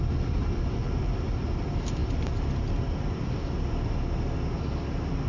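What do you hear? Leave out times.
Steady low rumbling outdoor background noise.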